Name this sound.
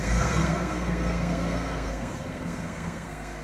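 bulk loader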